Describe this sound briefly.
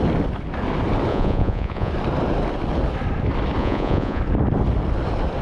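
Wind rushing over the microphone and skis carving on groomed corduroy with a light layer of fresh snow.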